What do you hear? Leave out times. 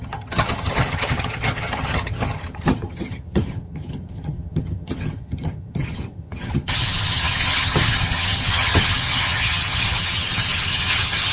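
Pork belly slices and vegetables stir-frying in a frying pan.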